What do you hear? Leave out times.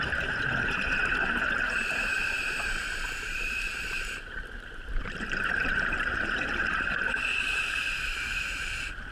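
Scuba diver breathing through a regulator underwater.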